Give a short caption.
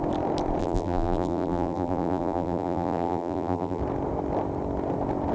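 Motorcycle engine running steadily at cruising speed under a low rumble of road and wind noise.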